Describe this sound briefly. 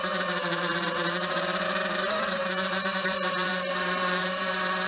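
The brushless motors and propellers of an Eachine Wizard X220 racing quadcopter, whining steadily in flight.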